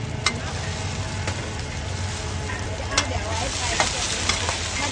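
Mussel pancakes (hoi tod) sizzling in shallow oil on a large flat wok, the frying getting louder about halfway through. Metal spatulas clink and scrape against the pan several times as they are worked under the pancakes.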